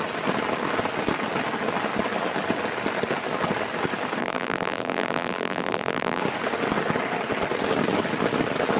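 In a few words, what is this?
rain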